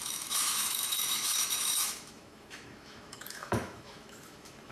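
Skittles rattling and clinking in a ceramic bowl as it is handled, with a faint ring from the bowl, for about two seconds; a single knock follows a little later.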